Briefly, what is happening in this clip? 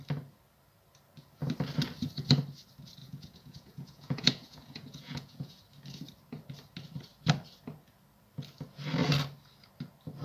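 A hand screwdriver turning the small screws of a Makita cordless impact driver's plastic housing: irregular scratchy clicks and taps.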